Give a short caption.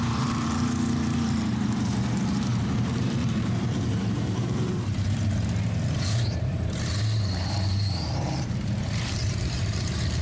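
Off-road vehicle engine running loud and steady under load.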